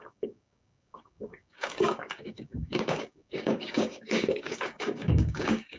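A few swallowing gulps from a plastic drinks bottle, then the thin plastic bottle crackling and clicking as it is handled close to a clip-on microphone, from about one and a half seconds in.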